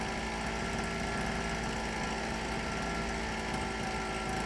corner nepszinhas
stand of a roma street seller